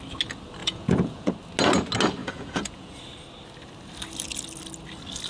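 Short wet, splashy liquid sounds with drips, loudest in a cluster from about a half to two seconds in, then a few light clicks near the end.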